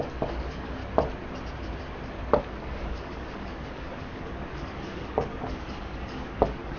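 Whiteboard marker writing on a whiteboard: short, irregular taps and scratches as each word is written, over a low steady hum.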